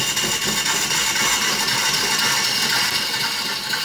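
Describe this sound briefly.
Hand-held turning chisel cutting into a large wooden log spinning on a wood lathe, a rough, steady shaving and scraping sound.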